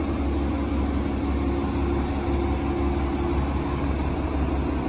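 Diesel railcar's engine idling, a steady low hum heard inside the passenger car while the train stands at the platform.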